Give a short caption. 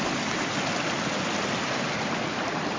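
Small snowmelt-fed mountain brook running over rocks: a steady rush of water.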